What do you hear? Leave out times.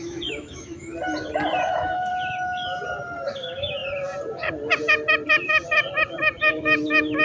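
Green junglefowl calling.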